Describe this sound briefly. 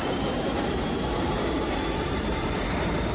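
R160B subway train with Siemens propulsion accelerating out of the station: a slowly rising motor whine over steady wheel and track noise.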